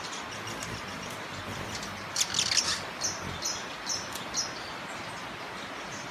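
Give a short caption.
Birds chirping in runs of short, high chips, with a few sharper, louder calls scattered through, over a steady background hiss.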